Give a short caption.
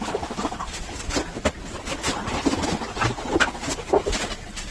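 Shoes being pulled off the metal shelves of a fabric-covered shoe rack.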